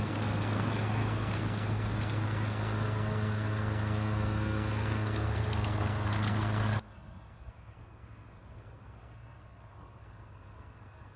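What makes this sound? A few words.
engine, crickets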